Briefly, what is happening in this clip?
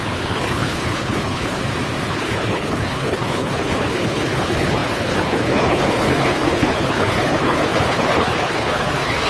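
Large ocean waves breaking in heavy surf, a steady rushing wash of whitewater that swells louder a few times as waves break.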